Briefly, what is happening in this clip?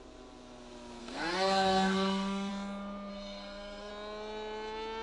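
The engine of a small propeller aircraft flying overhead, a steady buzzing note.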